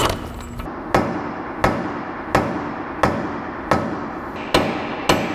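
A cordless impact wrench runs briefly on a front axle nut and fails to free it. Then a steady series of sharp metallic knocks follows, about one every two-thirds of a second.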